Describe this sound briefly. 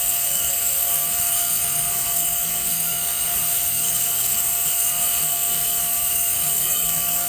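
TIG welding arc running steadily as filler rod is fed into the seam of a patch on a rusted fuel tank: a constant hiss and buzz with a faint whine.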